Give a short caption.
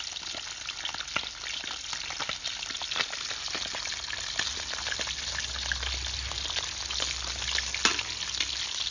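Small whole fish frying in hot oil in a metal wok: a steady sizzle full of small pops and crackles.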